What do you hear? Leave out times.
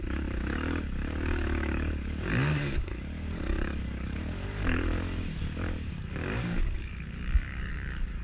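Motocross bike's engine heard from the rider's helmet, revving up and falling off again and again as the rider accelerates, shifts and backs off at race pace. Wind rushes on the microphone throughout, and the bike clatters over the bumps.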